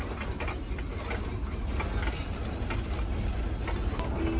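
Bus driving over a rough unpaved road, heard from inside the cabin: a steady low engine rumble with irregular rattling and clicking of loose fittings.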